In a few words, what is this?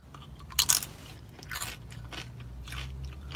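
chewing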